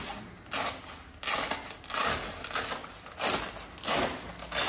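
Velcro strips on a rooftop tent's canvas wall being ripped apart by hand as the canvas is pulled off the roof shell. It comes as a run of short tearing rips, about eight in five seconds.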